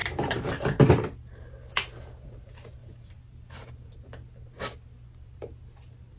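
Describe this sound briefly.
Small clicks, taps and rattles of paint supplies being handled.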